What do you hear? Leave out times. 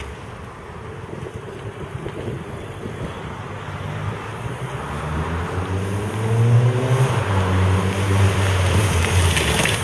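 Suzuki Bandit 1200S oil-cooled inline-four motorcycle engine pulling hard.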